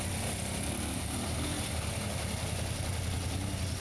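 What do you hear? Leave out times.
Small utility ATV's engine running, revving up several times as the quad pulls away, rides off and turns back.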